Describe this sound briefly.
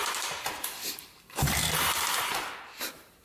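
1974 Honda CB360's air-cooled parallel-twin engine being turned over with a compression tester in one spark-plug hole and the throttle open.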